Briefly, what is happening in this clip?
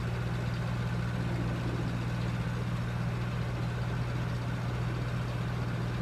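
Antique tractor engine running steadily at one constant speed, a low, even hum with no change in pitch or load.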